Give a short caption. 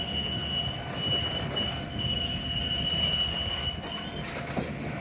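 Toyama Chihō Railway Deki 12021-class electric locomotive rolling slowly, its wheels squealing in high steady tones over a low rumble of wheels on rail.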